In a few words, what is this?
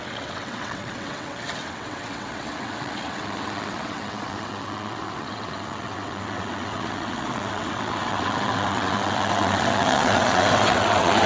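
truck engine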